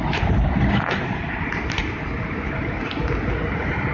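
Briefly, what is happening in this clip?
Wind buffeting an open-air microphone high on a scaffold, a steady rumble over the hiss of city traffic below.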